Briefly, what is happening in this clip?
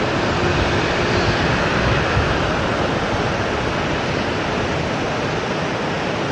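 Steady rushing noise of jet aircraft engines heard across an airfield.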